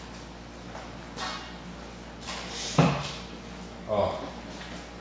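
Plastic clipper guard being fitted onto a cordless hair clipper: one sharp click about two and a half seconds in, then smaller knocks and a brief snap near the end, over a low steady hum.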